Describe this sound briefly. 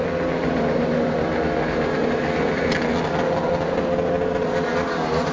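Many motorcycle engines idling and revving together in a large crowd of bikes.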